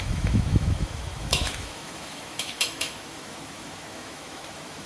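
A wire mesh strainer clatters and scrapes against a metal wok as fried beef lung is scooped out of hot oil. There are low bumps in the first two seconds, then three quick metallic taps around the three-second mark, over the steady faint sizzle of the frying oil.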